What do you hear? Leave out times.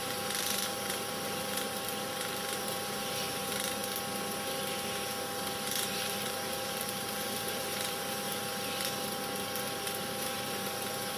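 Cine film projector running: a steady mechanical whirr with a constant hum and hiss, and faint clicks now and then.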